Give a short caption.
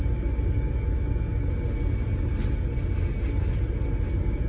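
Steady low background rumble of room noise, even in level throughout.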